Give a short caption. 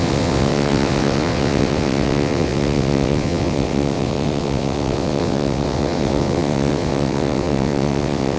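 Ocean surf breaking and washing on a beach: a steady rushing that swells and eases slowly, with no other distinct sound.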